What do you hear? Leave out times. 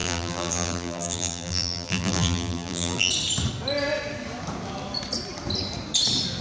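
Basketball game in a large gym: sneakers squeaking sharply and often on the hardwood court while a ball is dribbled, with spectators' chatter and shouts echoing in the hall.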